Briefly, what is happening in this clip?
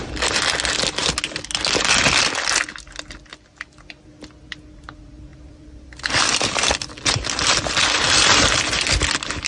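Paper food wrapper crinkling and rustling in bursts as a wrapped breakfast muffin sandwich is handled and unwrapped.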